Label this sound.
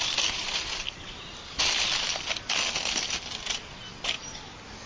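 aluminium foil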